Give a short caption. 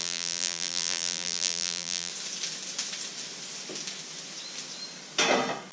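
Pancake batter poured into a hot frying pan.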